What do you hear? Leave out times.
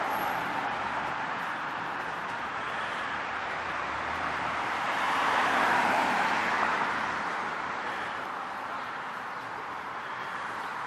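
Street traffic noise: a steady wash of passing cars.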